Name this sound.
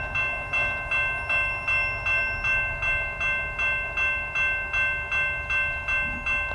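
crossing bell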